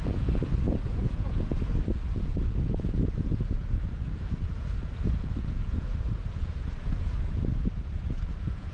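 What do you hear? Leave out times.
Wind buffeting a GoPro's microphone in a steady low rumble, with sea surf along the shore.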